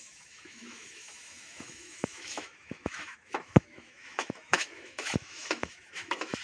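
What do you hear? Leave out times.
Cutlery clinking and scraping on plates and a metal cooking pot while people eat, many separate sharp clicks scattered irregularly.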